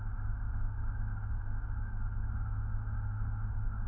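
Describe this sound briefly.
Cessna 172 Skyhawk's piston engine and propeller running steadily at an unchanging speed, heard from inside the cockpit.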